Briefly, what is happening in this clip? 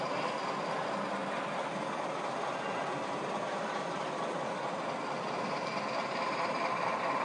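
O scale model train running past: a model diesel locomotive hauling a van and loaded hopper wagons.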